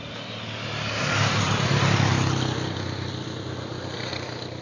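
A motor vehicle driving past on an asphalt road: engine hum and tyre noise swell to a peak about one to two seconds in, then fade away.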